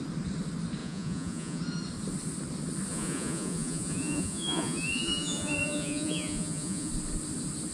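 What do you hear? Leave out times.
Tropical rainforest canopy ambience: a steady high-pitched insect drone.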